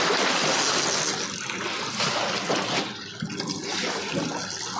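Water trickling and dribbling steadily, a little louder in the first couple of seconds.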